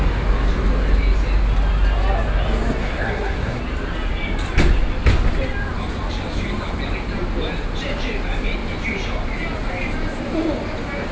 中山區永安里, Taipei city - soundwalk
Walking on the street, In the restaurant's sound, Traffic Sound
Please turn up the volume a little. Binaural recordings, Sony PCM D100+ Soundman OKM II
Zhongshan District, Taipei City, Taiwan, 12 April 2014